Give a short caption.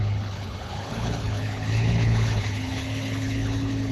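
Cupra Ateca 2.0 TSI four-cylinder petrol engine running as the SUV drives past slowly.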